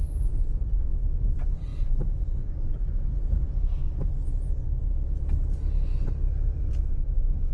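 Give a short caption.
Rain drumming on a car's roof and glass, heard from inside the cabin: a deep, steady rumble with many sharp drop hits scattered through it.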